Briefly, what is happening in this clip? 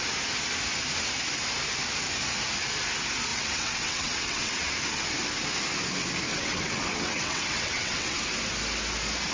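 Snow foam being sprayed onto a car from a foam lance: a steady, loud hiss of foam spray.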